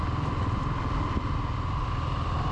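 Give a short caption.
Small-displacement motorcycle engine running steadily, with an even low pulsing and no change in pace.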